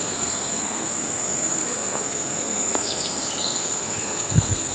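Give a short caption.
Crickets and other insects keeping up a steady high-pitched trill.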